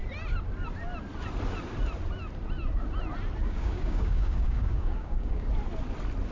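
Seaside ambience: wind buffeting the microphone over the wash of surf, with many short, high, rising-and-falling bird calls scattered throughout.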